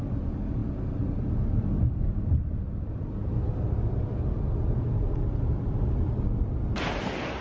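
Car driving at speed, a dense low rumble of road and wind noise buffeting the microphone. About a second before the end it cuts to a steadier, brighter hiss of surf breaking on a beach.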